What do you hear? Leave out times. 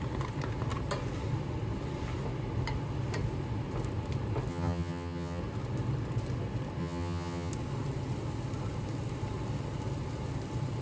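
Kimchi and tuna frying in a pan, a steady sizzle over a low hum, with scattered clicks as a spatula stirs and knocks against the pan.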